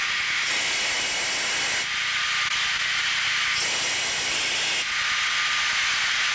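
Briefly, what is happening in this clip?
VacuBlast abrasive blasting machine hissing steadily as its nozzle blasts corrosion out of pits in aircraft skin.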